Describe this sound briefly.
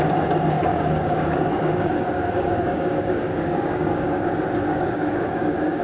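Superconducting maglev lift running on its linear motors.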